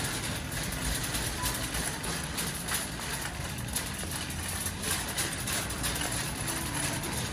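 Steady low hum and background noise inside a large supermarket, with handling and walking noise from a phone camera carried down the aisles.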